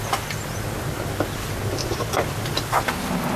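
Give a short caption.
Turned wooden pieces handled and fitted together onto a pin.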